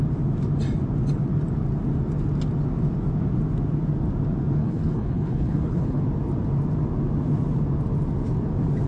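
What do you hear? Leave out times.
Airbus A330-900neo cabin noise at cruise: a steady, even rush of airflow and engine drone heard from an economy seat.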